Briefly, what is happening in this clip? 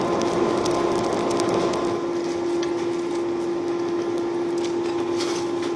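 Irregular metal knocks and clinks of tongs and steel against the anvil.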